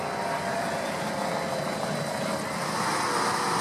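Early-1970s Ford Mustang drag car's engine running steadily at low speed as the car rolls forward after its burnout, heading to stage at the line.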